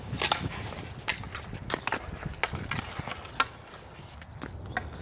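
Boot hockey play on ice: irregular sharp clacks of sticks hitting the ball, the ice and each other, with boots scuffing and stepping on the ice.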